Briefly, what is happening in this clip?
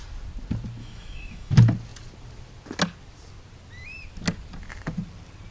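Aluminium motorcycle top box being set onto its rack mounting plate and latched by hand: a series of separate knocks and clicks.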